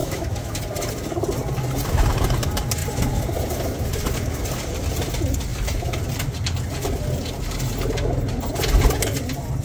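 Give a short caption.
Teddy pigeons cooing in a loft, with scattered short clicks throughout.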